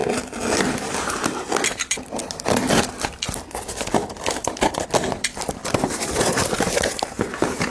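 Hands tearing open a taped cardboard parcel: packing tape ripping and cardboard flaps rustling, with irregular crackles and clicks.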